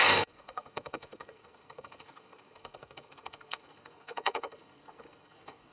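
A sharp knock at the very start, then after an abrupt drop almost to silence, faint scattered taps and clicks of fingers pressing pizza dough flat in a black pan, with a short cluster of taps about four seconds in.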